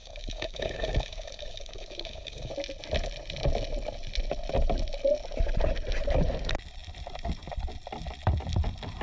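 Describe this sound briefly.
Underwater water noise at a diver's camera: gurgling and sloshing over a low rumble, with many scattered sharp knocks and clicks.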